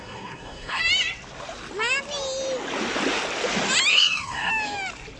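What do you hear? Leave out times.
Children's high-pitched squeals and calls, several rising-and-falling cries, over water splashing in the shallows.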